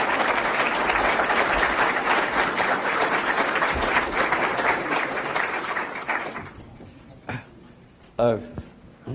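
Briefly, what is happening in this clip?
An audience applauding steadily.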